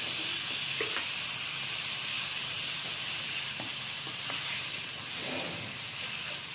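Chopped tomatoes sizzling in hot oil with onion and spice paste in a kadai, a steady frying hiss, stirred with a steel slotted spatula that scrapes and clicks against the pan a few times.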